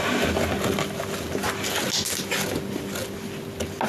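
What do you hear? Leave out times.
Pen tips poking and dragging through thick green slime, giving irregular sharp clicks and crackles in short clusters, with quieter squishing between them.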